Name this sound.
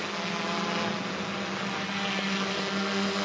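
aircraft engine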